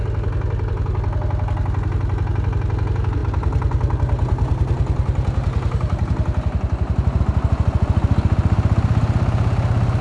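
Small 15-horsepower tractor engine running at full throttle under load, driving a PTO-driven Chuvash rotary mower through tall proso millet. A steady, evenly pulsing engine note that grows louder about three and a half seconds in.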